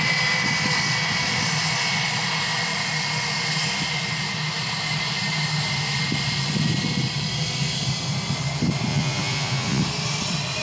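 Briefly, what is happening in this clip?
Airbus A320's two IAE V2527-A5 turbofan engines whining and rumbling at low taxi thrust as the jet rolls slowly past.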